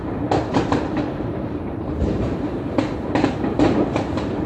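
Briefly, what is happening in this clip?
Fireworks and firecrackers going off all over the city.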